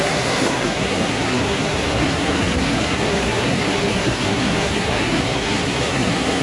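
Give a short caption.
Steady rush of ocean surf breaking and washing up the beach, an even hiss with no distinct wave crashes standing out.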